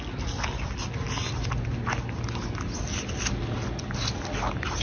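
Baby macaques chewing banana pieces: faint, irregular wet smacks and clicks of mouths eating, over a low steady hum.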